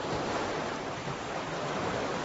津沙村, Nangan Township - Sound of the waves
At the beach, Sound of the waves
Zoom H6 +Rode NT4
連江縣, 福建省, Mainland - Taiwan Border, October 2014